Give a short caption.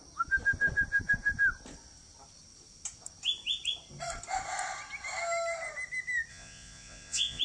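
Common iora (cipoh) singing in its cage: repeated phrases of clear whistled notes, some short, fast and high, others longer and lower, one dropping away in a downward slur.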